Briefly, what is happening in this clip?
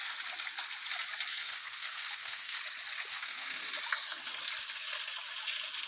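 A small waterfall trickling and splashing down a rock face: a steady hiss of falling water, with scattered light clicks.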